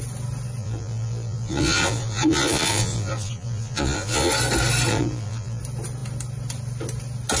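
Kitchen utensil and plastic plate being handled: rubbing and scraping noises in a few stretches, with a couple of sharp clatters about two and a half seconds in, over a steady low hum.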